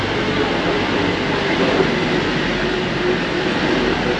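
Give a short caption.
Jeep Rubicon driving slowly through a mine tunnel.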